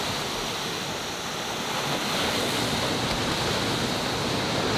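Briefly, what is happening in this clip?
Ocean surf washing against a rocky shore: a steady rush of water with no distinct breaks or impacts.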